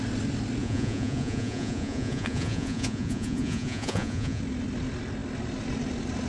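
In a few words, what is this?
engine flywheel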